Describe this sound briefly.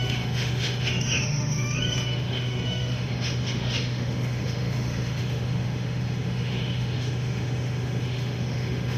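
Parakeets calling.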